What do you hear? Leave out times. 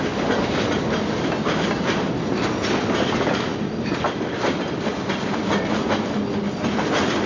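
Freight train cars rolling past steadily, their steel wheels clicking over the rail joints again and again.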